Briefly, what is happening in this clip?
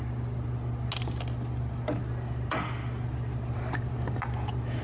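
Scattered clicks and light knocks of a ratchet, socket extension and coil packs being handled as the spark plugs are taken out of a Honda K20A2 engine, over a steady low hum.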